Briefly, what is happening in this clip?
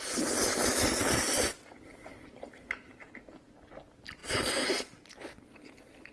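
Close-miked eating of stir-fried instant noodles.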